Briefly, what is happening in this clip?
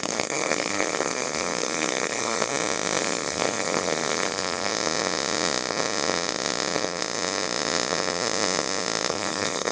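MIG welding arc from an Eastwood MIG 250 burning solid ER70S6 wire on electrode-positive into thin low-carbon steel: a steady, unbroken crackle as a continuous bead is laid. The machine is set just under 18 volts at about 200 wire feed speed.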